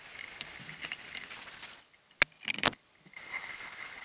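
Craftsman drill spinning a wire brush against the rusty steel floor pan, scouring off rust: a steady scraping whir for about two seconds, then a sharp knock and a quick rattle of clicks, then another short run of scraping near the end.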